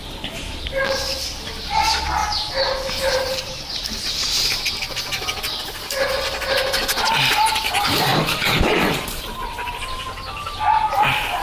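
Egyptian Baladi dog making short whines and yips while mouthing a rubber toy, with one louder outburst about eight and a half seconds in.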